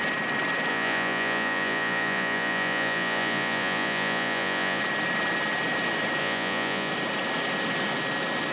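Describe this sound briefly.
Steady helicopter engine and rotor noise from inside the cabin.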